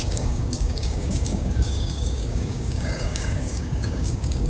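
Butter knife scraping the scales off a whole whitefish: faint, irregular small clicks and scrapes.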